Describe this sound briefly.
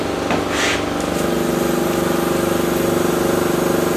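Air vacuum pump of a home-built PCB UV exposure box running with a steady hum.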